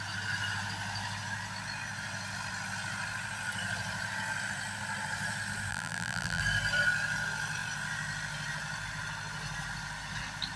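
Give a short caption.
SAME orchard tractor's diesel engine running steadily as the tractor tills manured soil with a rear-mounted tiller.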